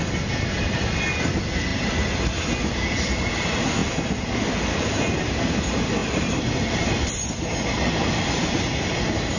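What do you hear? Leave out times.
Intermodal train of highway trailers on flatcars passing at close range: a steady, loud rumble of steel wheels rolling on the rails.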